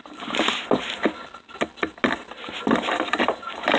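Hooves of a plastic Schleich toy horse figure tapping on a wooden tabletop as it is walked along by hand: a series of light, irregular taps.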